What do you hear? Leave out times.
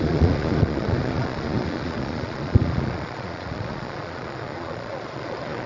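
Wind buffeting an outdoor microphone.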